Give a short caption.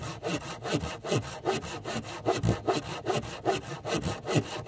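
Hand pruning saw cutting through a log in quick back-and-forth strokes.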